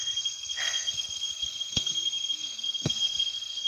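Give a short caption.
A high-pitched insect chorus shrills steadily.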